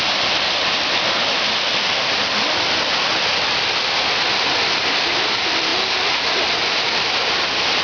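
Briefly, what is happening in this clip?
Waterfall pouring down a narrow rocky chute into a gorge: a steady, even rush of falling water.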